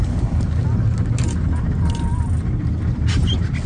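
Steady low rumble of the boat's engine running, with a few faint light clicks over it.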